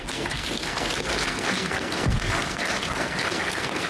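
Audience applauding: a dense crowd of hands clapping that starts abruptly and keeps going steadily.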